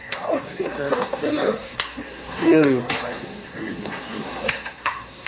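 A metal spoon stirring and scraping scrambled eggs in a frying pan, with repeated scrape and clack strokes against the pan over a sizzle. An indistinct, wavering voice-like sound runs through the middle, loudest about two and a half seconds in.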